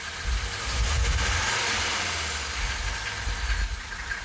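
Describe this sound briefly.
1984 Mercedes-Benz 300D's five-cylinder turbodiesel idling, heard from inside the cabin, a steady low rumble.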